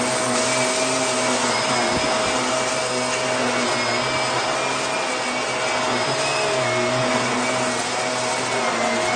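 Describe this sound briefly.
Shark upright vacuum cleaner running steadily with a high motor whine, sucking up scattered rice from the carpet: short clicks and spells of crackling as the grains are pulled into the machine.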